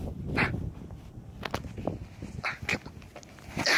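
A soccer cleat being pulled onto a foot on grass: scattered scuffs, rustles and clicks of the shoe and clothing, with low wind rumble on the microphone at the start and a loud rushing burst, like a sharp breath or a rub of the microphone, just before the end.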